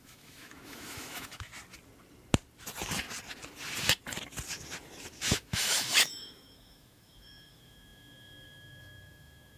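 Rustling and handling noise as a tuning fork is drawn from its cloth case, with a sharp click a couple of seconds in. About six seconds in the fork is struck and rings with a steady high tone and fainter overtones that slowly fade.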